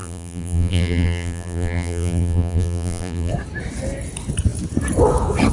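Two dogs, a Siberian husky and a red short-coated dog, playing together, with faint whines and yips at intervals. The calls pick up near the end.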